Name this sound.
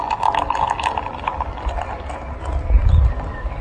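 beer pouring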